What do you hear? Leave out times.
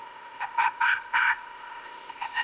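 A bird honking.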